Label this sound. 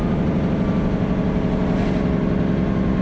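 truck engine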